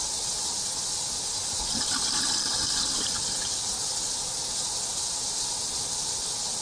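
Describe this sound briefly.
Steady rushing of water running through drain piping.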